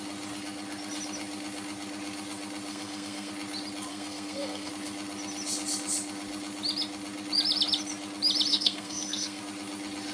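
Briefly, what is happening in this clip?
A steady machine hum runs throughout.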